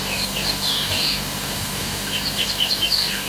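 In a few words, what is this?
bird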